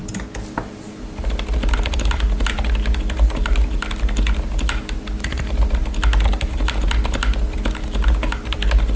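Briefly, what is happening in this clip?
Continuous typing on a Glorious GMMK Pro mechanical keyboard, built with lubed Silent Alpaca silent linear switches, GMK Cafe ABS keycaps, a polycarbonate plate and gasket mount.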